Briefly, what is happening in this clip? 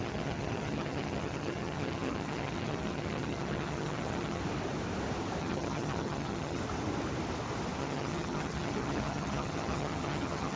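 Rain-swollen creek rushing over rapids: a steady, full rushing of water.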